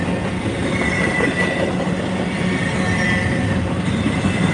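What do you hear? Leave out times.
Double-stack container freight train rolling past, a steady rumble of steel wheels on rail with thin high-pitched wheel squeal that comes and goes.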